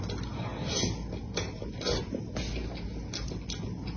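Eating soft cream cake with a metal spoon: close-up wet mouth sounds with several short, sharp clicks and clinks of the spoon.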